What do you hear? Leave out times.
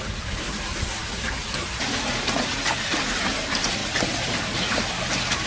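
Hands tossing chunks of tomato, carrot and pineapple in sauce in a stainless steel bowl.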